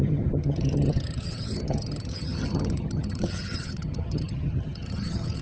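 Shimano Sienna 2500 spinning reel being cranked to reel in a hooked trevally, its gears turning, with handling knocks and a sharp knock at the start.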